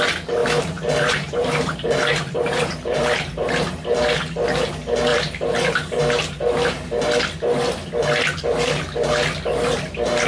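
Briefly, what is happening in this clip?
Brastemp BWT12 top-loading washing machine agitating a full load in water.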